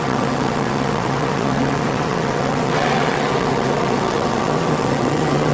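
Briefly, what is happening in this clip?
Steady electrical and mechanical hum of a powered-up CNC lathe from its open electrical cabinet and drives.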